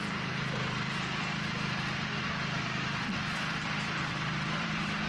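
Steam locomotive standing at the platform, giving a steady hiss of steam over a low, even hum, with one short blip about three seconds in.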